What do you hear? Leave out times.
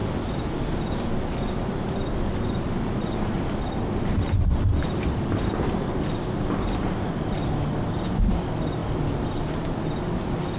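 Steady chorus of crickets and other insects, a high continuous trilling with a fast pulse. A few short low thumps stand out.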